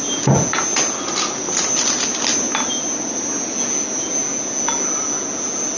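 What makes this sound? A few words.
cricket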